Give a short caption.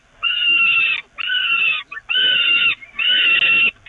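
Peregrine falcon chicks giving harsh, wheezy begging calls in the nest box at feeding time.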